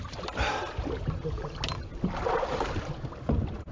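Water sloshing around a small boat in the shallows, with a few knocks and scuffs on the hull as people climb aboard.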